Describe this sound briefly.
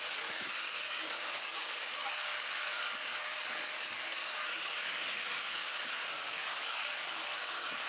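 Handheld angle grinder fitted with a sanding disc, running steadily as it sands the wooden stool's legs and seat: a constant high whir with the scratch of the disc on the wood.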